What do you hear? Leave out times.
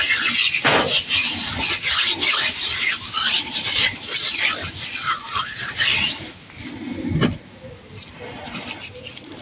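Hands crushing and crumbling blocks of reformed gym chalk, some dyed red and glitter-coated, giving dry crunching and crackling full of sharp snaps. It comes in three spells.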